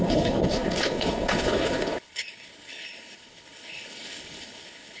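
Skateboard wheels rolling with a loud rumble and two sharp clacks, cutting off abruptly about two seconds in. After that, faint short bird chirps over a quiet background.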